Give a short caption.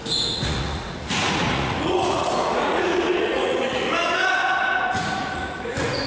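Volleyball being played in a gymnasium: repeated thuds of the ball being struck and hitting the wooden floor, echoing in the hall, with players' voices calling out.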